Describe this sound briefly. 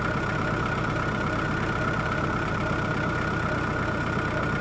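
Heavy diesel machinery, an excavator and dump trucks, running steadily: an even engine drone with a constant high whine over it.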